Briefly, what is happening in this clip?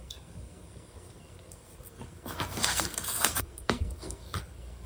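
Mostly near silence.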